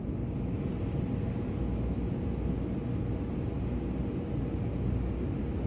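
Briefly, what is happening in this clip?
Airbus A330-200F freighter's twin jet engines at takeoff power: a steady loud rumble.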